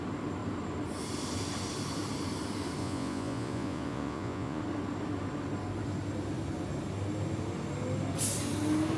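Queensland Rail electric multiple-unit trains at a platform: a steady low rumble with a hiss, then a rising whine as a train starts to pull away, and a sudden burst of air hiss about eight seconds in.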